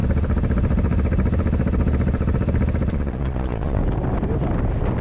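Cruiser motorcycle engine running steadily at low revs. About halfway through, wind noise on the microphone grows and blurs the engine note.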